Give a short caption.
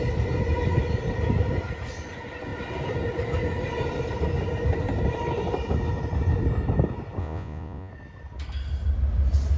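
Amtrak passenger trains passing close by. First the cars roll past with a steady high-pitched ringing over the wheel rumble.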